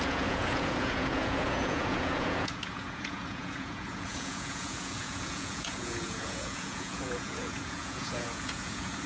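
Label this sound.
grill sizzle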